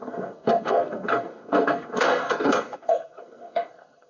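Hands fitting car parts into place: a run of irregular clicks, knocks and scrapes, the sharpest about halfway through.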